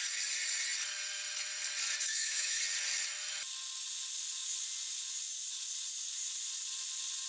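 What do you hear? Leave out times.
Bench belt sander grinding a steel socket held against the belt: a loud, steady grinding hiss that changes in tone a few times as the work shifts.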